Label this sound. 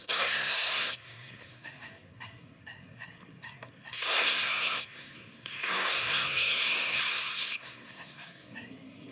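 angle grinder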